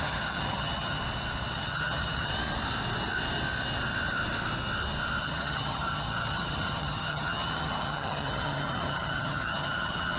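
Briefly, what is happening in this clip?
Large quadcopter with RCTimer 5010 360kv motors and 17-inch propellers in flight: a faint, steady whine that wavers slightly in pitch as it is steered, over a low rumble of wind on the microphone.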